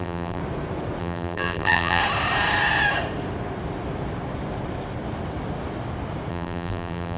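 Rooster crowing once, a single crow of about a second and a half starting about a second in.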